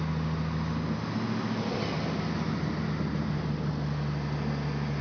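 Cars cruising side by side in traffic: a steady low engine drone with tyre and wind noise, heard from inside a moving car.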